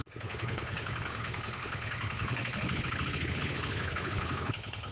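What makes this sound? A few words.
tractor engine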